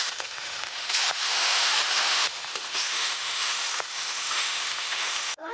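Hilsa fish pieces sizzling in hot oil in a kadai as they are lightly fried, with oil popping and crackling throughout. The sizzle cuts off abruptly near the end, and a voice is heard briefly.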